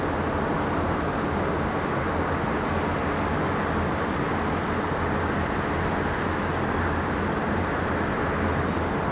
Nightingale voice audible through traffic noise reflects on scene composed of concrete buildings sorrounding sports field. Recorded from 9th floor. Recorder Olympus LS11.